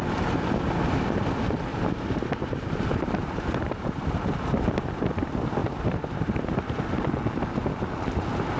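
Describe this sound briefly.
A car driving along, with steady road and engine noise and wind buffeting the microphone in gusts.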